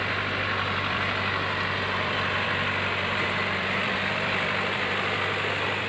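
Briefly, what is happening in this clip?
Heavy log truck's engine running steadily with a low, even note as the truck drives slowly through deep mud close by.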